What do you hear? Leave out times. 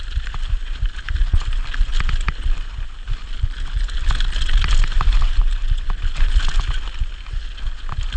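Mountain bike descending a dirt singletrack at speed: a steady rumble of wind buffeting the microphone, broken by frequent sharp rattles and knocks as the bike goes over bumps.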